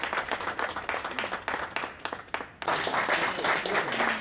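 Audience applauding: separate hand claps at first, turning suddenly denser and louder about two and a half seconds in.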